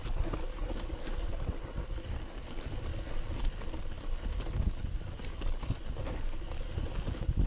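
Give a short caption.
Mountain bike descending a dirt forest trail, heard from a handlebar-mounted camera: wind buffeting the microphone, tyres rumbling over the ground and the bike rattling and knocking over bumps.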